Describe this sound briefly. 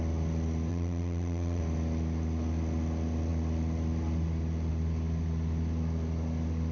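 Light aircraft's piston engine and propeller running at steady climb power just after take-off, a constant low drone heard from inside the cabin.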